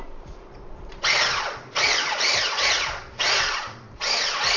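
Handheld electric stick blender with a whisk attachment whisking pancake batter in a stainless steel bowl. The motor whirs, and from about a second in there are louder bursts lasting a second or two, with short breaks between them.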